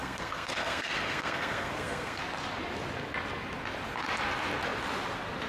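Ice hockey play: a few sharp clacks of sticks and puck, the strongest near a second in and again just past four seconds, over a background of voices from players and spectators.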